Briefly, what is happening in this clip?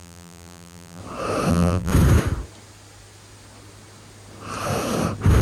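A large dog asleep, breathing slowly through its nose.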